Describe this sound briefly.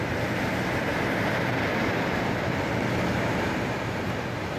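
Strong storm wind rushing steadily through hillside trees just before a thunderstorm's rain, with some wind buffeting on the microphone.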